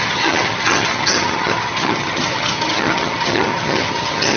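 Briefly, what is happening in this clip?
A small single-shaft waste shredder's motor running with a steady hum.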